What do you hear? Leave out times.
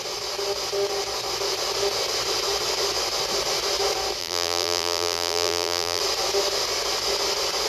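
Spirit box radio scanner sweeping through stations: a steady hiss of static broken by faint, choppy snatches of tone.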